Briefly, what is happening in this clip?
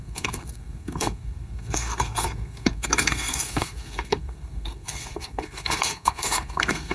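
Square sheet of origami paper being handled and folded by hand: irregular crisp rustles, crinkles and small clicks as the paper is bent and a corner is tucked inward along a crease.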